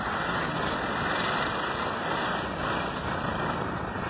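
Diwali ground firework spraying sparks with a steady hiss.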